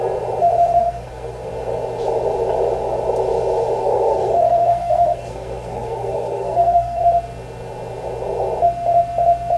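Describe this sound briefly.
Slow Morse code practice from W1AW, sent at about 5 words a minute and heard through a shortwave web SDR receiver.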